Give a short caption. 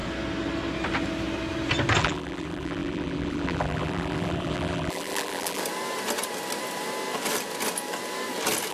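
Mini excavator engine running steadily.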